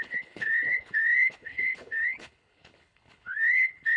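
A person whistling to call puppies: a run of short notes, each sliding slightly upward, a pause of about a second, then a longer rising whistle followed by more short notes.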